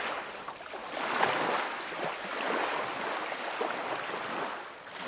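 Waves washing and splashing, swelling and ebbing several times with no regular rhythm.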